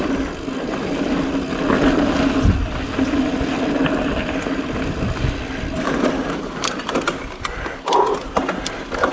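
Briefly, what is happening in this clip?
Mountain bike rolling fast over a dirt and rock singletrack: tyres rumbling on the ground, the bike rattling with frequent knocks over roots and rocks, and a steady buzz throughout.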